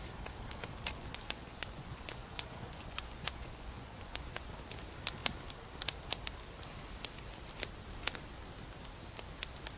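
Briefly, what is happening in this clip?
Campfire crackling, with scattered sharp pops at irregular intervals over a low, steady background noise.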